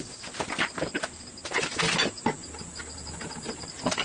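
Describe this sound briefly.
Irregular metallic clicks, clinks and knocks of hand tools and parts at work on a Jaguar 2.4-litre twin-cam straight-six engine during reassembly.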